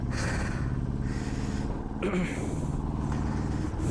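Motorcycle engine running steadily at an even speed, with short rushes of hiss above it.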